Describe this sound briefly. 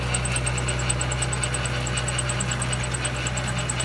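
Tractor engine running steadily at an even pitch, with a deep, constant hum, while working a wing harrow.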